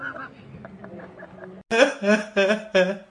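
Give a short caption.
A man crying loudly.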